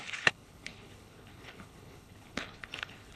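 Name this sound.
plastic container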